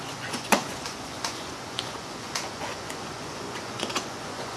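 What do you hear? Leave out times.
Irregular light clicks and rustling of a plastic wiring harness and its connector being handled and fed into place by gloved hands.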